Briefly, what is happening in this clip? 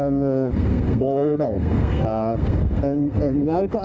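A man talking over the steady running of a TVS Apache RR310 motorcycle engine while riding at road speed.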